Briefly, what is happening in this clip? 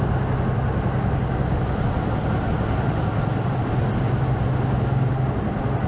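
Saen Saep canal express boat's diesel engine running hard at a steady cruising speed, a loud low drone, with water rushing and churning in the wake along the hull.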